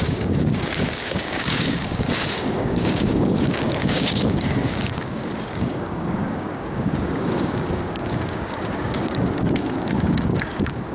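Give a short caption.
Wind gusting on the microphone in uneven surges.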